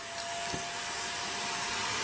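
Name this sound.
vacuum cleaner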